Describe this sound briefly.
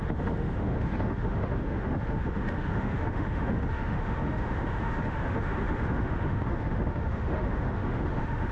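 Wind buffeting a microphone moving at cycling speed on a track bike, with a thin steady tone under it.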